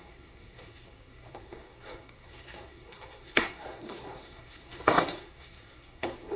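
Pre-wired I/O conversion modules being seated and locked into a sheet-metal mounting plate: a handful of sharp clicks and metal knocks, the loudest about five seconds in, with light handling and rubbing between.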